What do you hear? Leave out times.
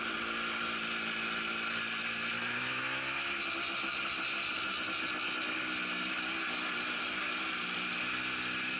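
Small off-road vehicle engine running under load along a rough track.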